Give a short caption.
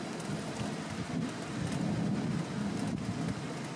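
Rain falling steadily.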